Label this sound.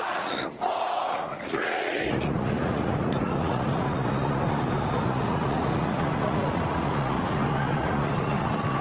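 rocket engine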